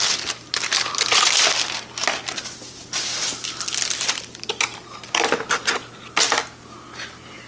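Thin clear plastic packaging crinkling and crumpling in hands, in a string of short bursts, loudest about a second in and again near the end.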